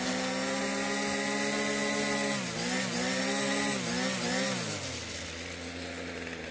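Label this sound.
string trimmer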